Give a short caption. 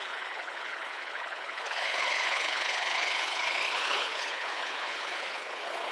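Car engine idling at a street junction amid city traffic.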